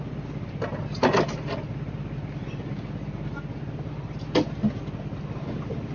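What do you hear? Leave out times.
A boat's engine running steadily with a low drone.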